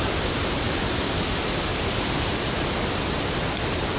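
Steady rush of hurricane wind and rain, an even roar with no breaks.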